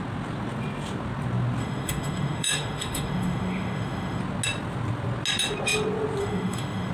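Metal fork clinking against a ceramic bowl: a handful of sharp, short taps between about two and five and a half seconds in, three of them close together near the end.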